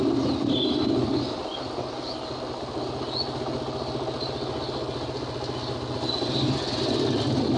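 A vehicle engine running with a steady low hum and road noise, louder at the start and swelling again near the end. Birds chirp in short high calls several times over it.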